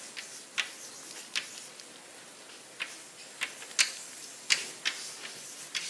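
Chalk writing on a blackboard: a string of about nine sharp, irregular taps and short strokes as the chalk meets the board.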